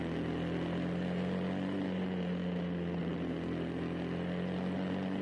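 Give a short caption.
Onboard sound of a quarter midget's single-cylinder Briggs & Stratton Animal engine running hard at racing speed.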